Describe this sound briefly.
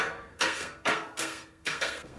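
Kottu roti being chopped on a flat griddle with metal blades.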